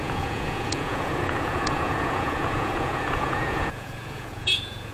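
Steady vehicle noise of a motorcycle ride, likely the Yamaha FZ25's engine with road noise. It cuts off abruptly about four seconds in to a quieter background. A single short, sharp high-pitched sound follows near the end.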